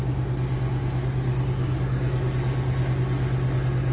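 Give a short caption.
Hot air rework station blowing through its nozzle onto the laptop motherboard: a steady fan hum with a low, slightly pulsing drone, heating the old DC power jack's solder so its leftover pins can be pushed out.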